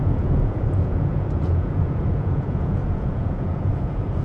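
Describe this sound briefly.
Mazda CX-9's 2.5-litre turbocharged four-cylinder and road noise heard from inside the cabin as the SUV drives, a steady low drone.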